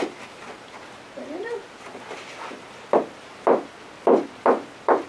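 Dog thumping against a carpeted floor while lying on its side and rolling, about six dull thumps roughly half a second apart in the second half. A short rising-and-falling whine comes earlier. A sharp training-clicker click at the very end marks the moment she puts her head all the way down.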